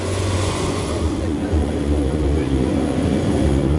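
Jet aircraft engines running: a steady low rumble with a hiss over it, growing slightly louder over a few seconds.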